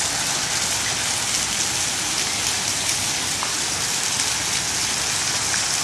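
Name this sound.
fountain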